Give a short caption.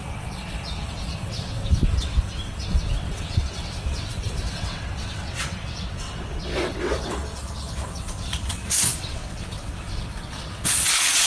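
Short hissing bursts.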